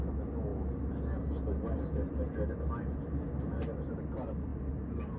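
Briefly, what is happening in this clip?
Steady low drone of an Airbus A320 cabin in cruise, engine and airflow noise.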